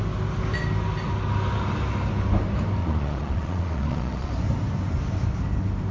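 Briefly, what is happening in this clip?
Road traffic with a truck engine running steadily nearby, a continuous low hum under the street noise.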